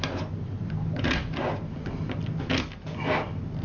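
Zen Magnets neodymium magnet spheres clicking and rubbing as a flat sheet of them is sliced into long straight strips with the edge of a thin card. A few sharp clicks stand out, the loudest about a second and a third in and again near three seconds.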